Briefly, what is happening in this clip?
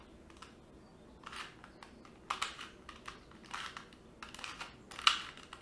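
2x2 Rubik's Cube turned by hand: irregular clusters of quick plastic clicks as the layers are twisted, undoing a corner-swap algorithm to bring the cube back to its solved state.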